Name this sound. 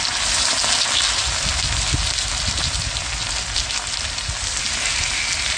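frying fish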